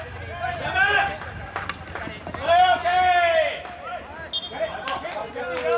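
Field hockey players shouting calls to one another across the pitch, with one long, loud call about three seconds in, and a few sharp clicks of sticks striking the ball.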